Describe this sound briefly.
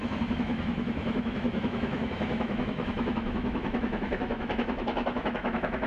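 Harz metre-gauge steam train running on the track, wheels clattering over the rails in a steady, loud din.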